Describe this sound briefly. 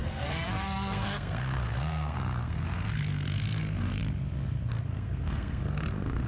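Motocross dirt bike engines revving up and down, rising and falling in pitch as the bikes ride the dirt track.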